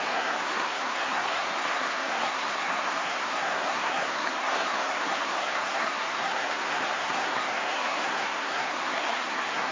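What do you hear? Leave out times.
Shallow river rushing over rocks through rapids: a steady, even rush of water.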